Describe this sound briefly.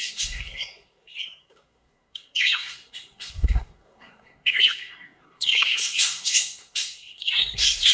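Budgerigars chattering and chirping in bursts with short pauses between them, and a few dull knocks in between.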